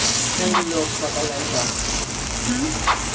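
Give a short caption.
Oil sizzling in a hot wok with stir-fried shrimp and Chinese broccoli. Fresh oil is being poured into the cleared side of the pan. A few short clicks sound over the steady sizzle.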